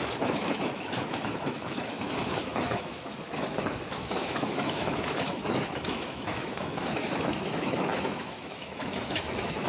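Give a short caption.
Hail mixed with heavy rain falling: a dense, steady hiss full of small clicks and taps from hailstones striking.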